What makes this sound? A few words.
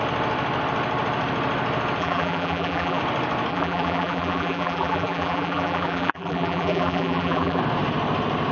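engine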